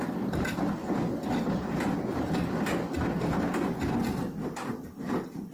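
Beko WTK104121W washing machine drum turning at wash speed, wet, sudsy laundry sloshing and tumbling inside it. The sound fades away near the end.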